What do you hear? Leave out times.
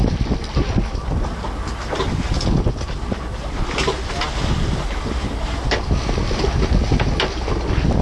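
Outboard motor running on a fishing boat, its low hum steady under wind noise on the microphone and water noise.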